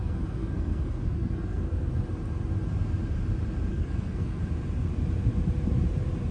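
Steady low rumble of a car's engine and road noise, heard from inside the moving car.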